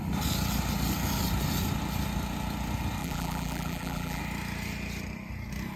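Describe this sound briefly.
Pressure washer running steadily while its wand sprays foam onto a golf cart.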